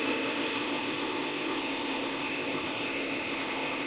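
Electric kitchen blender running steadily, grinding a spice paste of chili, shallot, garlic and ginger; a constant motor hum with a high whine over it.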